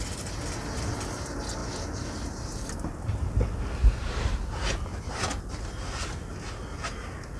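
Brief faint hiss of an aerosol can of brake cleaner spraying onto a differential drain plug at the start, then a low steady hum with a few small knocks and rubs, one sharper click about three and a half seconds in.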